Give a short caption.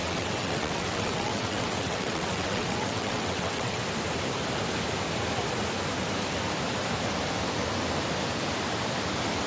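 Rocky mountain river rushing over boulders in white-water rapids: a steady, loud rush of water.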